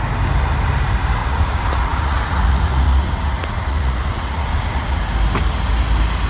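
Steady rumble of road traffic, with a few faint clicks.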